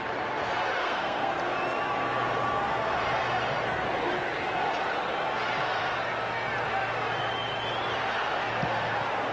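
Football stadium crowd noise: a steady din of many voices with scattered individual shouts.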